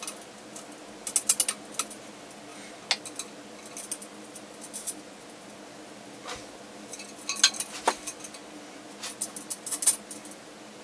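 Irregular small clicks and light ticks of hand assembly: screws, washers and an LED strip panel tapping and catching against a light tent's frame as they are fitted, in short clusters a few seconds apart.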